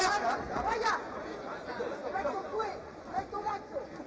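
Arena crowd voices: many spectators talking and shouting at once, with a few sharp smacks in the first second.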